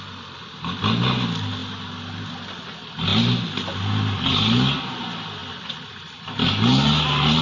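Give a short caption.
Off-road Jeep's engine revving up and down in repeated bursts as it crawls through a deep, tilting rut.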